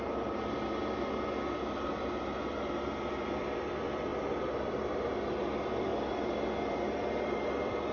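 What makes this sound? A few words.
vacuum cleaner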